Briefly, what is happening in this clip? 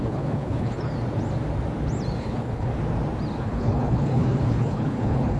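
Steady low outdoor rumble.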